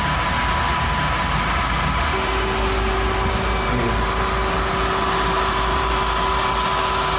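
Cooling fan of a server power supply powering an ASIC bitcoin miner, just switched on and running with a steady noise and a faint high hum. A second, lower steady tone joins about two and a half seconds in.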